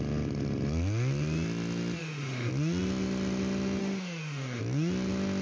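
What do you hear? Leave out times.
Kioritz 2310 brushcutter's small two-stroke engine idling.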